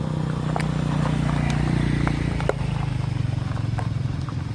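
A Toyota Land Cruiser 80 Series engine running steadily at low revs close by, a low even hum that grows a little louder in the middle, with light ticks and one sharp click about two and a half seconds in.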